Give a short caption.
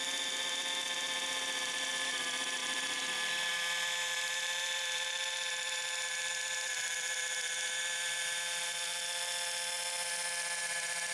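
KitchenMama battery-operated can opener's small electric motor running steadily as the opener travels around the rim of a can, cutting the lid off at its seal. A steady whine of several pitches.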